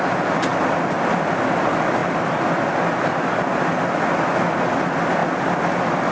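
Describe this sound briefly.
Steady roar of an airliner's cabin noise in cruise, from the jet engines and the airflow over the fuselage, heard inside the cabin.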